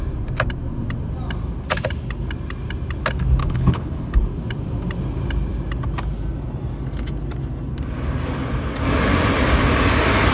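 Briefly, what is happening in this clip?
Peugeot 207's 1.4-litre 16-valve four-cylinder petrol engine (KFU) starting and running.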